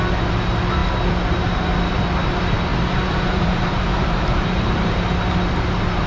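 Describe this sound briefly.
Evinrude outboard motor idling, a steady low hum that holds an even level throughout.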